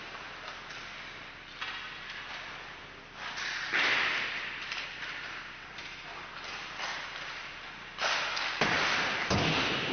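A series of sharp knocks and thuds echoing in a large indoor hall. A few single hits come in the first half, then a cluster of three loud hits near the end.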